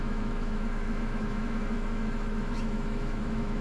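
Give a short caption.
Snowblower engine running steadily at constant speed while clearing the driveway; a loud, unchanging engine drone.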